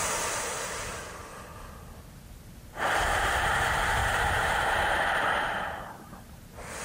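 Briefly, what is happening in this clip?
A person breathing slowly and deeply from the abdomen: three long breaths, a faint one.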